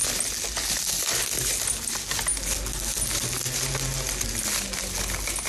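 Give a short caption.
Plastic bubble wrap crinkling and rustling as it is unwrapped by hand from small pens.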